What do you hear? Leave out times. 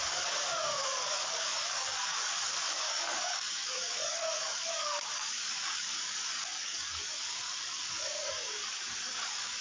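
Waterfall rushing steadily: a continuous hiss of falling water.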